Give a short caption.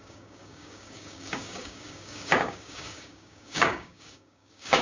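A plastic bag of frozen vegetables being handled.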